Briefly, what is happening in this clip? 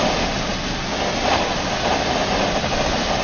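Steady driving noise inside a truck cab at highway speed: engine hum, tyre roar and wind blending into an even rumble.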